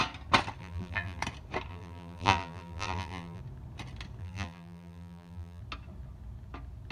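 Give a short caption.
Screwdriver prying at the crushed sheet-metal case of a smashed satellite receiver: scattered light clicks and metal clinks.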